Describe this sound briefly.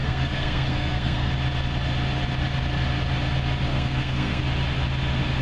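Steady hum and hiss of running wastewater-treatment machinery, electric motors and pumps, with a few faint steady whining tones over it.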